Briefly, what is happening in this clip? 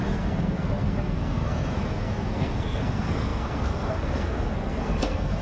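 Steady low, engine-like rumble with a few faint knocks.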